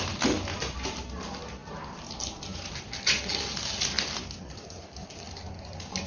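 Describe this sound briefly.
Packaging wrap crinkling and tearing as it is peeled by hand off a scooter's rear turn-signal light. The rustles come in short uneven bursts.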